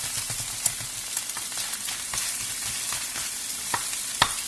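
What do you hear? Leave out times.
Eggs sizzling in a non-stick frying pan while a spatula stirs and scrapes them, with scattered sharp taps of the spatula against the pan.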